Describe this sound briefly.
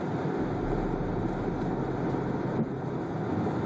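Steady road noise inside a car cabin: tyres and engine rumbling while driving slowly on a slushy, snow-covered highway.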